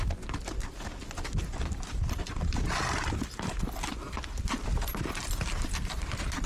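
Hooves of two horses walking on stony desert sand: an uneven clip-clop of soft hoof falls, with a short rushing, breathy noise about two and a half seconds in.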